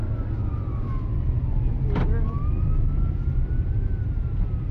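Emergency vehicle siren wailing, sliding slowly down, then up and down again in pitch, heard from inside a moving car's cabin over a steady low road and engine rumble. A single sharp crack sounds about two seconds in.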